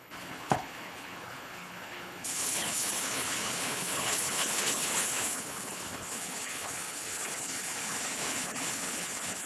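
Stick arc welder striking up and burning a welding rod, a steady crackling hiss that starts about two seconds in and stops shortly before the end. A sharp knock comes about half a second in.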